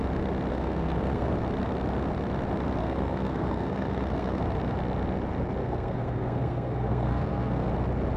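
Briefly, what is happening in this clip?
BMW G650GS single-cylinder motorcycle engine running at steady cruising speed under heavy wind rush on the camera.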